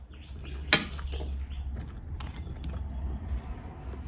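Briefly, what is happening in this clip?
A person chewing food (rice, fried egg and pork) with occasional crunches, broken by many short sharp clicks.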